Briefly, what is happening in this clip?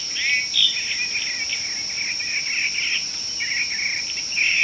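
Steady high-pitched insect drone with several birds calling over it: short chirps, warbles and quick runs of ticks come and go.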